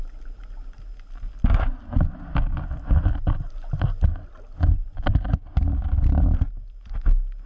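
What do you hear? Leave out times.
Underwater surge churning over a shallow reef, heard from a submerged GoPro Hero3 Black: a low rushing rumble full of clicks and crackles from aerated, bubbling water. It swells and eases in waves.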